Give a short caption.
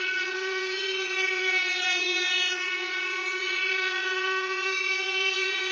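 Table-mounted router cutter running at full speed with a steady high-pitched whine as a wooden strip is fed through it to cut cornice moulding.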